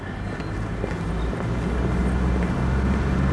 Soundscapes > Urban
Recording number 2 of Lichfield city centre using my new Roland CS-10EMs.
people, field-recording, soundscape, ambience, public, city-centre, lichfield